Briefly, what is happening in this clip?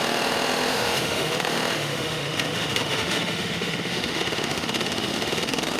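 Racing ride-on lawn mower engine running hard. The revs climb and fall back again and again, dropping sharply several times.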